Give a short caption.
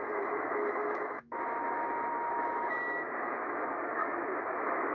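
Tecsun PL-880 shortwave receiver in LSB mode being tuned across the 40-metre amateur band: hiss and static from its speaker, narrowed to a telephone-like band by the sideband filter, with short whistling tones of carriers here and there.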